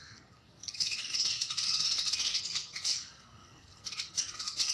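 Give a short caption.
A group of caged budgerigars chirping and chattering without pause, broken by several loud, harsh bursts of calls as they squabble while feeding.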